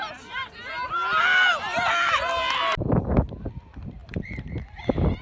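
High-pitched women's voices shouting and calling during play, loudest in the middle and cut off abruptly. Then come low thumps on the microphone, and a long, faint whistle blast near the end: the referee's final whistle.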